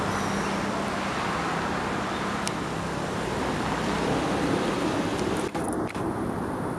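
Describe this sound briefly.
Steady background noise of road traffic, with a steady low hum under it.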